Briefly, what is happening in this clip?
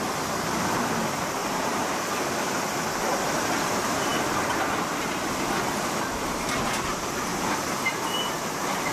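Heavy diesel semi-tractors hauling container trailers driving past close by: steady, loud engine and tyre noise.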